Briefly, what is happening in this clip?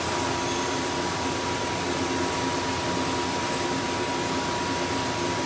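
Doosan Puma TT1800SY CNC lathe running a machining cycle, coolant spraying inside the enclosure over a steady machine noise with a thin steady whine.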